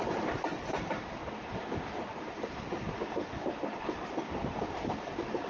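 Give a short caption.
A moving passenger train heard from on board the 14 Down Awam Express: a steady rumble with the wheels clattering over rail joints in a quick, uneven run of sharp clacks.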